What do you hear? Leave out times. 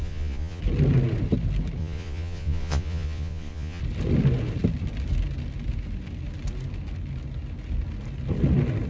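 Inside a moving car in the rain.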